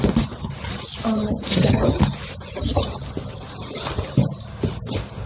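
Cardboard box flaps and paperback books being handled on a carpeted floor: rustling and scraping, with a few light knocks later on. A brief murmured vocal sound comes about one and a half seconds in.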